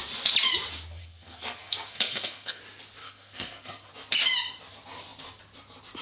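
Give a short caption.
Dog chewing and worrying a squeaky toy.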